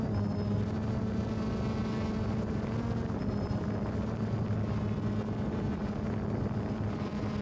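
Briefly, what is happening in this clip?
Small remote-controlled drone's electric motors and propellers buzzing steadily while it flies, the pitch wavering slightly as it manoeuvres.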